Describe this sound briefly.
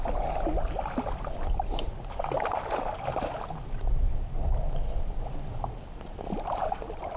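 Hooked trout splashing in the shallows as it is drawn into a landing net, in irregular splashes through the whole stretch.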